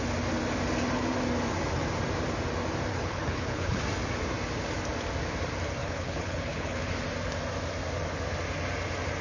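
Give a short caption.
A TG 120 crawler bulldozer's diesel engine runs steadily under load as the blade pushes a mound of earth, a deep even hum.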